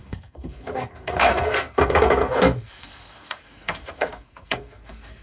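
A burst of rubbing and rustling, then scattered light clicks and knocks as cables and plastic parts on a battery cart are handled.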